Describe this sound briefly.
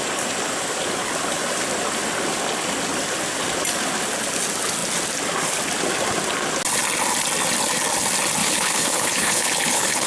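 Small stream running steadily over rocks.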